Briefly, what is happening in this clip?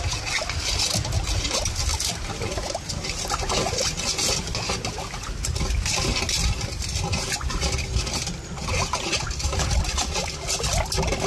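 Homemade pineapple, apple and mango juice trickling and pattering in many small irregular spatters, as it is strained.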